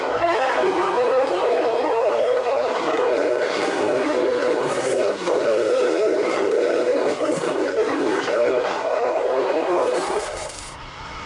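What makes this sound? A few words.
train horn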